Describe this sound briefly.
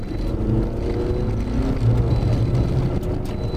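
A car driving along a gravel road, heard from inside the cabin: steady engine and tyre noise, with the engine note rising and falling as it speeds up and slows.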